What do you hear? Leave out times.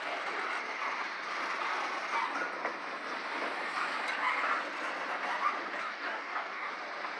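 Covered hopper cars of a freight train rolling past on steel wheels, a steady rolling noise dotted with many short clicks from the wheels on the rails.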